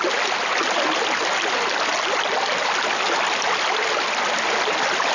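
Shallow creek rushing and splashing over rocks, a steady even rush of water.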